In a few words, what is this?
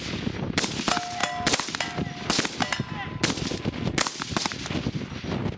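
rifle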